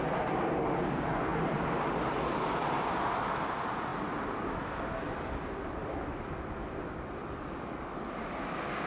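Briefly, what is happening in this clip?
Boeing 747-8F freighter's four GEnx turbofan engines at takeoff climb power.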